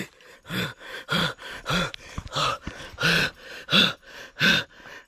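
A man panting hard with a voiced, groaning 'ah' on every breath, a steady rhythm of about three breaths every two seconds, each rising and falling in pitch.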